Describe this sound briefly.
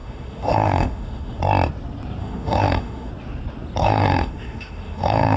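Yak grunting.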